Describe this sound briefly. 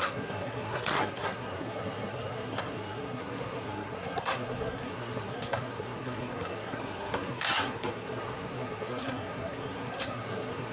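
Irregular sharp clicks and snips of small metal flush cutters worked against the edge of an iPad logic board, over a steady background hum.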